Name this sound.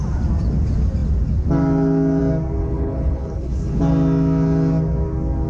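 ship horn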